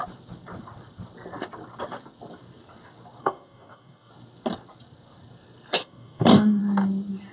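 Sparse light clicks and taps from craft materials being handled, about seven across the stretch, the loudest about five and a half and six and a half seconds in. A short, low, steady hum follows the last tap.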